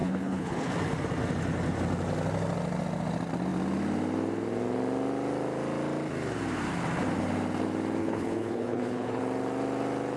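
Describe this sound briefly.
Superformance Cobra's 7.0-litre V8, heard from the open cockpit, accelerating through the gears.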